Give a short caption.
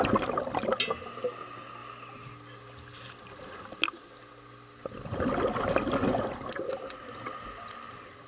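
Scuba diver breathing through a regulator underwater.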